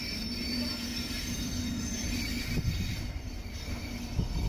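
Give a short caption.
EF81 AC/DC electric locomotive running light at low speed.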